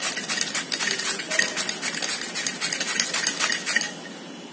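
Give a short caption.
Peeled cucumber rubbed back and forth over the steel blades of a handheld plastic julienne grater.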